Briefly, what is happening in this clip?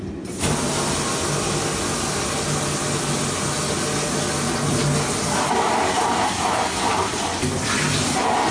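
Water running steadily, as from a tap.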